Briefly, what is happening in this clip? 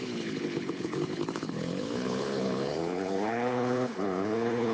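1988 Kawasaki KX500's 500 cc single-cylinder two-stroke engine revved hard again and again, its pitch climbing and falling with the throttle.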